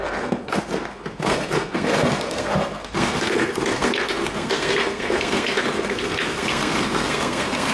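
Chocolate-chip wheat biscuit cereal bites poured from a plastic bag into a clear plastic cereal dispenser: a dense, continuous rattling patter, with the bag crinkling. Before the pour, in the first second and a half, there are a few separate knocks and rustles from the box and bag being opened.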